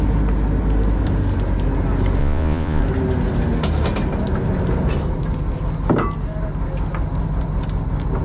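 Fishing boat's engine running steadily with a deep hum; its lowest rumble eases about two and a half seconds in. Scattered knocks and clatter from the crew handling the fish-filled net bag on deck.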